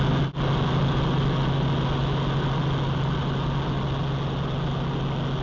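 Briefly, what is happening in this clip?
Helicopter cabin noise: the steady drone of the engine and rotor, with a strong low hum, heard from inside the cabin.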